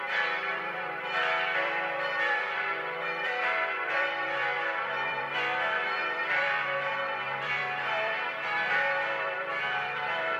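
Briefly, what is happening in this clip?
Eight church bells of an abbey peal ringing together, tuned F-sharp, A, C-sharp, E, F-sharp, G-sharp, A and B, their strikes overlapping continuously in a dense, unbroken peal.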